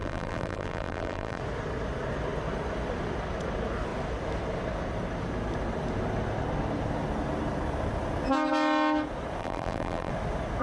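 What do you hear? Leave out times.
A convoy of heavy lorries passing, with a steady rumble of diesel engines and tyres, broken by truck horn blasts.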